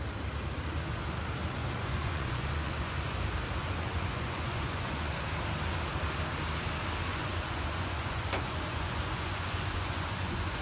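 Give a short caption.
Steady low rumble of a distant CSX diesel freight train approaching.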